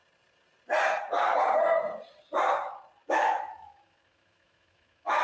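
A dog barking, about five barks in an uneven series with a longer pause before the last.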